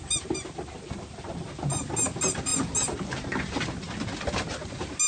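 German shepherd puppies whimpering in quick runs of short, high squeaks, with the three loudest squeaks near the end. Soft pattering and shuffling of the puppies moving sits underneath.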